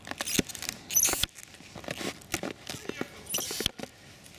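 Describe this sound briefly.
Clicks, snaps and crunchy scrapes of a Salomon SNS cross-country ski binding being latched by hand on a booted ski in snow.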